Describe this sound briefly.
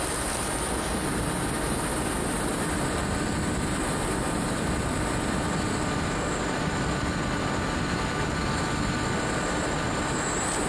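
Onboard sound of a Firstar 2000 motor glider in flight: its motor and propeller run under a steady rush of wind on the microphone.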